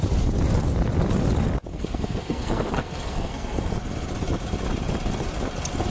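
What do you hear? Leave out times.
Wind buffeting the microphone over the rumble of a vehicle moving along a rough dirt road.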